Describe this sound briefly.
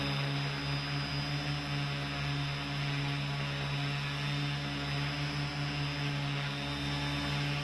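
Small multirotor drone's propellers and motors buzzing steadily as it climbs, heard up close from the drone-mounted camera.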